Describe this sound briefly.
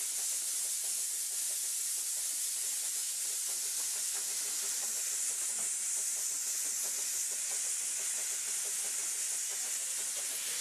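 Narrow-gauge steam train hauled by the 1889 Darjeeling Himalayan Railway locomotive No. 19 running, heard from an open-sided carriage: a loud, steady hiss with light rattling.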